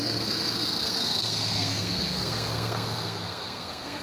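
A motor vehicle's engine running nearby, a low hum that builds toward the middle and falls away shortly before the end, over a steady high-pitched hiss.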